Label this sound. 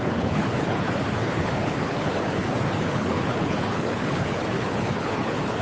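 ambient noise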